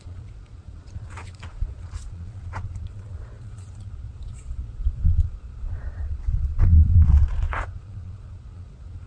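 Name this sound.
wind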